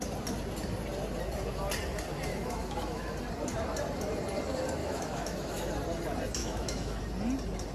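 Hubbub of a crowded restaurant: many diners talking at once, with frequent short clinks of plates, glasses and cutlery throughout.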